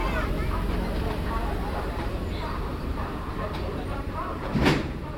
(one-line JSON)
{"title": "Madgaon, railway station1", "date": "2009-11-08 19:25:00", "description": "India, Goa, Madgaon, Madgoa, railway station, train", "latitude": "15.27", "longitude": "73.97", "altitude": "10", "timezone": "Asia/Calcutta"}